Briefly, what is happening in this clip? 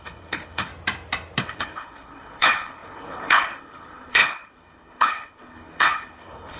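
Dry decomposed-granite soil being poured and scraped with a steel trowel over old clay roof tiles set on edge, a gritty scraping with small clinks of grit and metal on tile.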